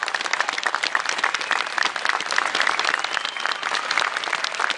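A large crowd applauding, with many hands clapping in a dense, steady patter.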